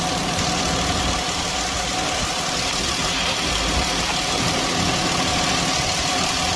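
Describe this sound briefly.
An engine idling steadily.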